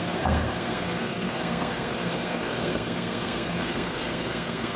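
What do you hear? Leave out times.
Steady, loud hiss of rushing air from a 1995 Mazak HTC-400 horizontal machining center, unbroken and even throughout.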